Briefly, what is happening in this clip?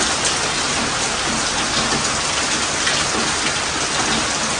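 Heavy rain falling steadily, an even, unbroken hiss of drops.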